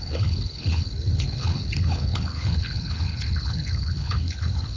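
Close-mouthed chewing of a raw sweet snack pepper, soft wet chews with small clicks about twice a second. A steady high insect trill runs behind.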